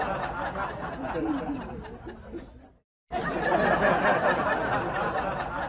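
Crowd laughter and chatter, likely a dubbed-in laugh track. It cuts out abruptly a little over two and a half seconds in and resumes at full level a moment later.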